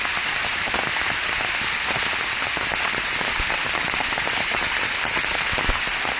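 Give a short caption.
Waterfall splashing down a rock face: a steady rush of falling water, full of small splashes and drips.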